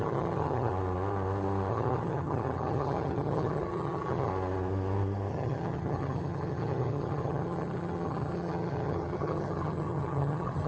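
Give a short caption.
Engine of a 13-horsepower high-pressure sewer jetter running steadily under load.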